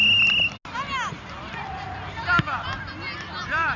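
Referee's whistle blown once, a steady high blast of under a second that stops play for a foul, then voices shouting.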